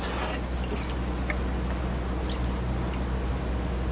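Water trickling and dripping off a freshly wet-cut ceramic tile and the wet tile saw's table, with a few small drips, over a steady low hum.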